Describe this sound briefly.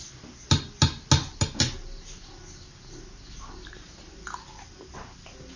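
Metal spoon clinking and scraping against a stainless steel plate.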